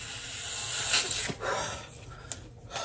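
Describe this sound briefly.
A man straining to blow up a thin 160 latex twisting balloon by mouth.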